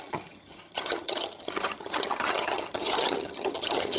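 Rustling and light clicking of paper and small objects being handled on a desk: a string of short, irregular taps and crinkles.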